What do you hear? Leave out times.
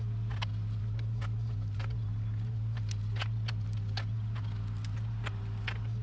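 Caterpillar 305 mini excavator's diesel engine running steadily under load as it rakes brush, a constant low drone, with frequent sharp clicks and snaps of sticks and brush being dragged by the rake.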